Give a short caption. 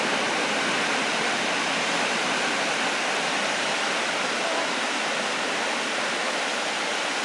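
Steady wash of ocean surf: an even rushing noise without breaks.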